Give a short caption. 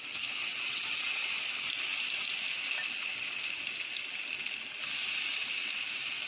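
Masala-coated raw banana slices sizzling in hot oil in a kadai: a steady frying hiss with small crackles.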